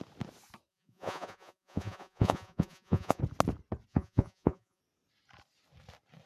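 A chocolate lollipop on a stick knocking against the recording phone: a quick run of about ten sharp taps in the middle, with softer rubbing and handling sounds before and after.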